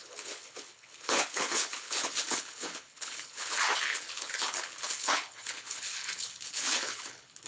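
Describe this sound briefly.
Plastic packaging being crinkled and pulled apart by hand, a continuous irregular crackle and rustle.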